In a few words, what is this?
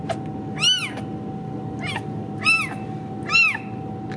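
kitten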